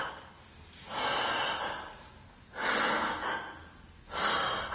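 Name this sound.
breathing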